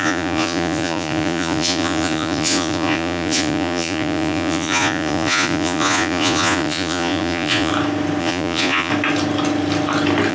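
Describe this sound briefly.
Close-miked eating of biryani and chicken by hand: many short wet chewing clicks and smacks.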